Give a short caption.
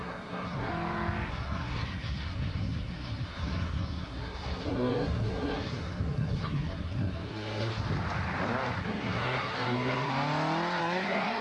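Rally car engine revving hard through the gears on a gravel stage, its pitch climbing and dropping back several times as the car approaches and passes.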